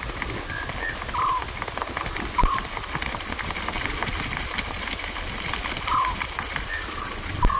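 Lion cubs calling to each other with short, high mewing calls, four or five of them spaced a second or more apart. Behind them is a steady hiss with many faint clicks.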